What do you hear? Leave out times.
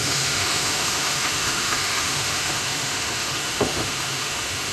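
Onion and garlic frying with seared pork ribs in a pot, sizzling steadily while a utensil stirs and clicks against the pot.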